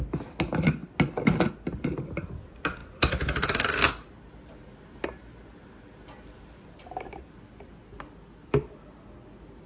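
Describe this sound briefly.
Laptop keyboard typing.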